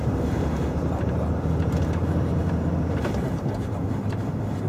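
Volvo FH 440 truck's 13-litre straight-six diesel running steadily under way, heard from inside the cab, with a low drone and road noise.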